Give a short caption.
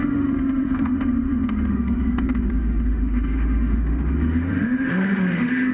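Onboard sound of a low race vehicle travelling at speed on a paved road.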